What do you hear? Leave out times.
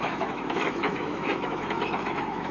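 Diesel engine of heavy earth-moving machinery running steadily, with occasional sharp knocks.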